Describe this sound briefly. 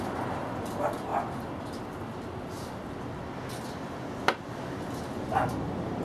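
Steady background noise with a few short animal calls.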